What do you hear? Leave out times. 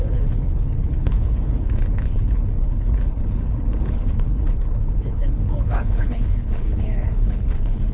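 Ford Transit van driving on an open road, heard from inside the cab: a steady, loud low rumble of road, engine and wind noise, with air rushing in through an open side window.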